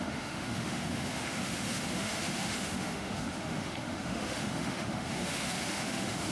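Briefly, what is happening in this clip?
Small geyser in continuous eruption, with steady water splashing and steam hissing. The hiss swells and fades several times, and gusts of wind buffet the microphone.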